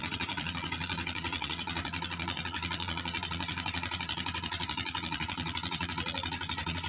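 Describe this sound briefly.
Boat engine running steadily under way, a fast, even throb that holds the same level and speed throughout.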